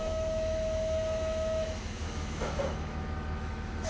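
Underfloor diesel engine of a KiHa 47 railcar idling, a steady low rumble heard inside the passenger cabin. Over it a steady high beeping tone is held for about two seconds at the start and comes back near the end.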